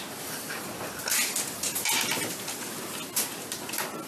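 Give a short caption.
Irregular light metallic clicks, taps and scrapes of a steel circlip and a hand tool against a gear shaft in a lathe apron, as the circlip is worked along the shaft into position.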